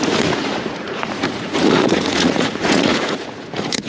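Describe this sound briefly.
Rustling and crackling of handled rubbish and undergrowth, with scattered sharp snaps.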